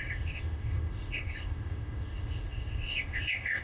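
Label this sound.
bird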